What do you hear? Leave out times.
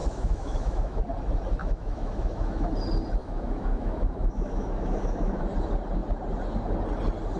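A CrossCountry HST moves past at close range.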